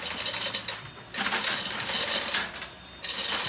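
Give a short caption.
Loud, rapid mechanical clatter of engine-room machinery over a steady low hum.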